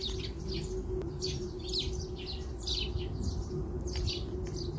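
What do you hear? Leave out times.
Small birds chirping rapidly and continuously, many short falling notes, over a steady low hum.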